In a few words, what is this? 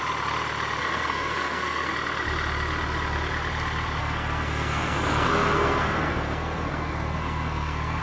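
motorcycle engine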